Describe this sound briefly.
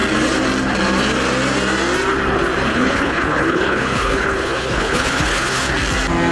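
Drift car engine revving hard, its pitch climbing again and again, over continuous tyre squeal as the car slides sideways.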